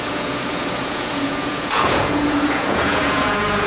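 A tannery fleshing machine, whose knife cylinder spins at 2000 rpm, shaves the flesh layer off a raw hide. It hums steadily at first, gives a sharp clack about two seconds in, then swells into a louder whirring hiss over the last second or so as it works on the hide.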